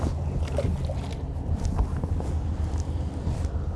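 A boat's motor running with a steady low hum, with light clicks and taps of tackle being handled on the deck.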